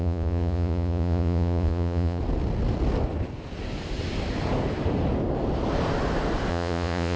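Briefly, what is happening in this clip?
Loud, steady rush of freefall wind buffeting the camera's microphone.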